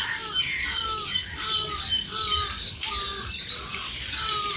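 Birds chirping: short, clipped calls repeated about twice a second over a faint low rumble.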